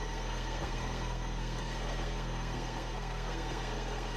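Milling machine spindle running steadily while a 1.5-inch hole cutter bores through steel, with a faint regular tick about once a second.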